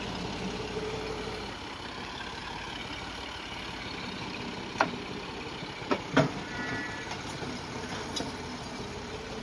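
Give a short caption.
Tractor diesel engine running steadily while its hydraulic tipping trolley is raised to dump a load.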